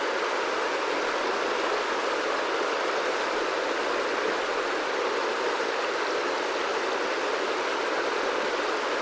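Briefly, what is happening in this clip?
A wide river flowing.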